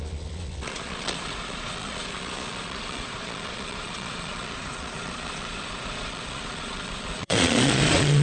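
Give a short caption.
Jeep Wrangler engine running off-road.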